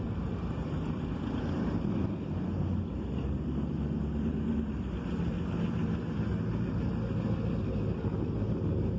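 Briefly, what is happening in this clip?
Engines of classic cars and a custom van running as they drive slowly past one after another, a steady low hum whose pitch shifts as each vehicle goes by.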